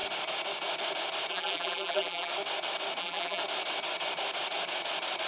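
Ghost-hunting spirit box, a radio scanner sweeping through stations: a loud, steady hiss of static chopped by fast, regular clicks as it jumps from channel to channel.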